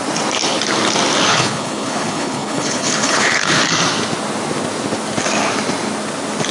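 Flexible fillet knife slicing a large halibut fillet away from the backbone: a few soft, wet cutting strokes. About halfway through come two sharper clicks.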